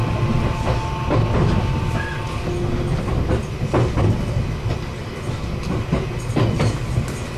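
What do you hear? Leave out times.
Running sound inside a 521 series electric multiple unit (motor car KuMoHa 521-6) under way.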